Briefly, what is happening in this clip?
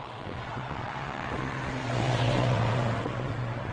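Motor vehicle traffic going by.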